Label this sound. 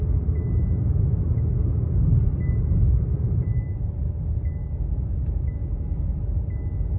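car interior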